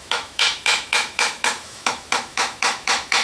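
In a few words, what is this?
hammer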